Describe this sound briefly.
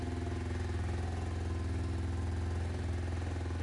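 Lexmoto LXR125's 125 cc single-cylinder engine idling steadily.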